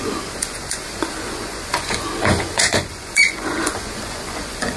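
Scattered light clicks and taps of a tester's metal probe tips against the terminals of a steam iron's heating element, with a cluster of louder clicks a little under three seconds in.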